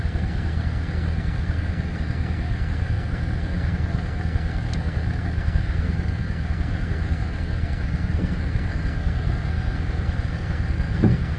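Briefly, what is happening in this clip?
Pickup truck's engine idling steadily while it charges a dead machine's batteries through jumper cables.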